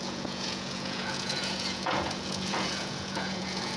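A wheat-flour batter pancake sizzling in oil on a hot tawa, with a sharp tap about half a second in and two scrapes of a spatula against the pan around two seconds in as the pancake is loosened and turned over.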